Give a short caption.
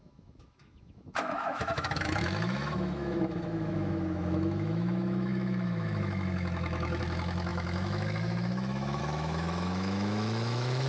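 A thump.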